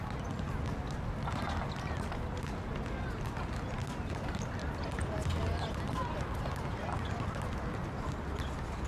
Erchong Floodway, New Taipei City - Play basketball
kids, basketball, Traffic Noise, Rode NT4+Zoom H4n
New Taipei City, Taiwan, 12 February 2012